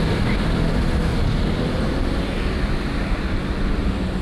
Xindian Rd., Xindian Dist., New Taipei City - walking in the Street
walking in the Street